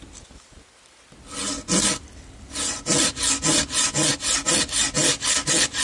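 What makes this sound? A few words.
hand saw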